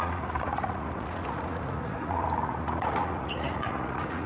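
Sharp cracks of a frontón ball in a racket rally, struck by rackets and smacking off the wall. There is one near the start, then two loud ones about three and four seconds in, over a steady low background hum.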